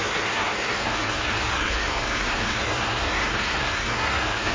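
Steady rushing and splashing of a water fountain's spray, with a low hum underneath from about a second in.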